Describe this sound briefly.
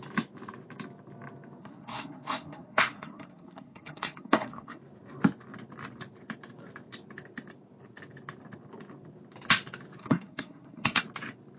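Plastic pry tools working the trim bezel off a GM rear-view mirror housing: irregular sharp plastic clicks and snaps as the bezel's clips pop loose and the housing is handled.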